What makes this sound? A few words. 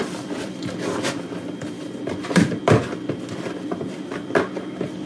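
kneading dough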